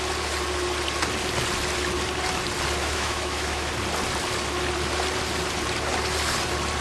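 A boat's outboard motor runs steadily under way, a constant hum with a steady tone, over water and wind noise.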